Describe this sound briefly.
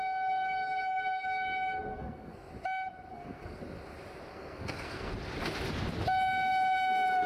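LDE2100 (060-DA) diesel-electric locomotive's horn sounds a long steady blast, a short toot.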